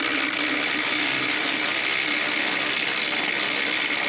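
Cordless quarter-inch-drive impact gun running steadily as it hammers on an exhaust flange nut. The small gun is not drawing the nut tight: it vibrates the nut loose instead.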